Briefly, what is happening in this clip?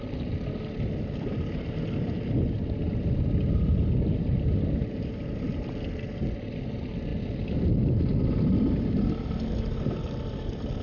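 Wind buffeting the microphone in gusts, with water lapping against a small boat's hull.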